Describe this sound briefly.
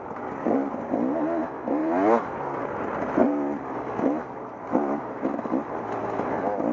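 Off-road dirt bike engine revving hard through a harescramble course.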